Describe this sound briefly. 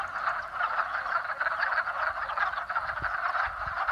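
Breeding chorus of many frogs calling at once in spring, a dense, unbroken din of overlapping calls. A low rumble comes and goes underneath.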